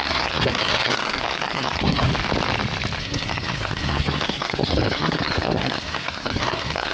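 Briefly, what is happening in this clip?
Heavy rain falling steadily, with wind gusting over the microphone.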